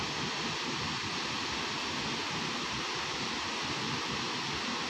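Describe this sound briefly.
A wide waterfall carrying a heavy flow of muddy floodwater over a rock ledge, making a steady, unbroken rush of falling water.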